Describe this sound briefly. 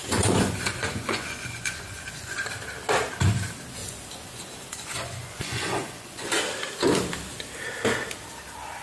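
Small clicks and handling knocks of connectors and probe leads.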